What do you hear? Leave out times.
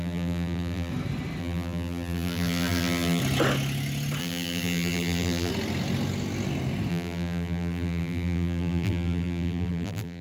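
Cars driving past on a busy road, with engine and tyre noise throughout.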